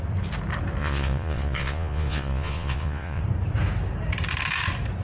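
A cat crunching dry kibble from a bowl: a run of small sharp crunches and clicks over a steady low rumble, with a louder crunching burst about four seconds in.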